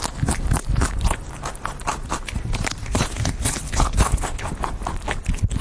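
Rabbit chewing and tearing grass close to the microphone: a quick, irregular run of crunchy clicks, several a second.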